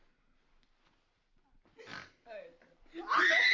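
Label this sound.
laughter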